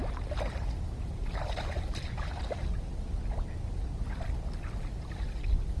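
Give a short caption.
Water splashing and sloshing in irregular bursts as freshly caught tilapias are rinsed by hand in shallow lagoon water, over a steady low wind rumble on the microphone.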